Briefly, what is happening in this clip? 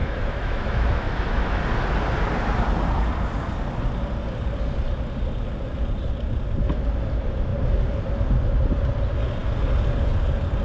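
Road traffic heard while cycling along a city street, with a constant low wind rumble on the bike camera's microphone.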